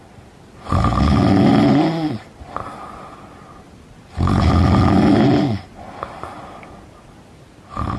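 A person snoring: two long snores about three and a half seconds apart, each sinking in pitch as it ends, and the start of a fainter one near the end.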